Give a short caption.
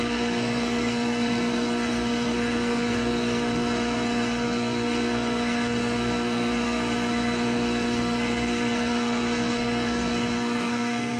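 Wheat straw (bhusa) grinder machine running under load as straw is fed into its hopper.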